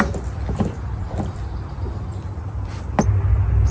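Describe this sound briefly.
Clinks and knocks of a steel combination wrench and metal fuel fittings as a fitting is tightened into an AirDog DF-165-5G lift pump housing.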